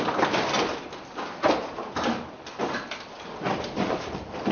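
Airsoft guns firing single shots, about ten sharp pops at uneven spacing, echoing off the concrete walls of a bunker.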